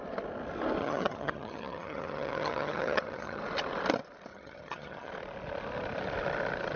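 Skateboard wheels rolling on a hard court with a few sharp clicks. About three and a half seconds in comes a loud snap and clatter as the skater pops a flip trick. The rolling stops for a moment, then starts again.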